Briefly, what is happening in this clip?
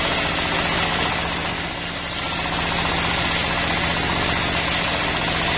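A stationary diesel engine running steadily, belt-driving a large circular sawmill blade as it rips a wadang log lengthwise into rafter stock. The sound holds steady, with a few brief dips in loudness.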